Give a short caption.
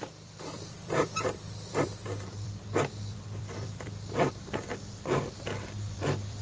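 Coping saw cutting around the outline of a quartersawn cedar guitar top, a run of short rasping strokes.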